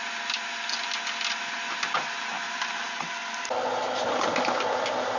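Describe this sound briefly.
Irregular metal clicks and rattles as the parking brake handle assembly and its cable end are handled and worked on under the dash of a 1963 Chevy C10 pickup.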